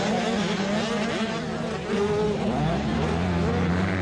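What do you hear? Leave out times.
Several motocross dirt bikes racing, their engines revving up and down in pitch as the riders work through the corners.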